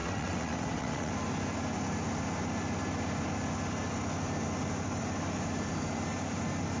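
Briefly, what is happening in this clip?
Diesel engine of a Hyundai Robex crawler excavator working as it loads soil into a dump truck, its low steady note swelling and easing with the work.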